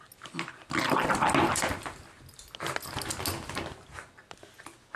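Small dog playing with a rope toy: a loud burst of scuffling and scrabbling about a second in, and a weaker patch of scuffling a little past the middle.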